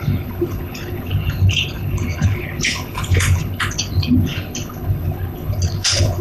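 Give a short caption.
Eating sounds: chewing and mouth smacks on boiled dumplings, with scattered clicks of wooden chopsticks against the plate and sauce bowl, over a low steady hum.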